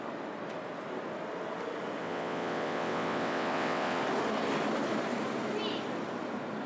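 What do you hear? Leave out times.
Cars driving past on a village street over a steady hum of traffic.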